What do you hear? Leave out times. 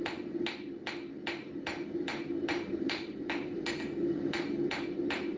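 Hand hammer forging a glowing-hot steel rod on an anvil.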